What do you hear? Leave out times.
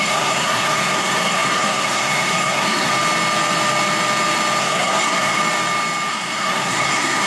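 Kenwood Kitchen Machine stand mixer running at maximum speed, its whisk attachment beating eggs and sugar to a foam.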